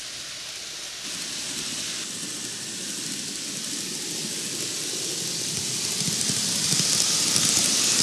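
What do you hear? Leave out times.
N-gauge model train (Microace Keio 9000 series) running on sectional plastic track: a steady rolling hiss from the wheels and motor.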